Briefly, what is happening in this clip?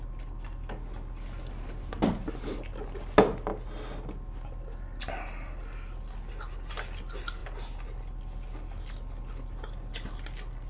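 Close-miked eating: chewing and mouth sounds.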